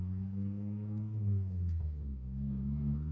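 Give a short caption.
Mazdaspeed MX-5 Miata's turbocharged 1.8-litre four-cylinder revving.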